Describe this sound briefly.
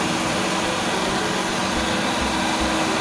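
Coil-jet alcohol stove burning with a steady hiss.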